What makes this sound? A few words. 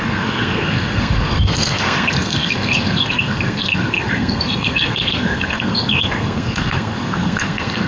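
wrapper handling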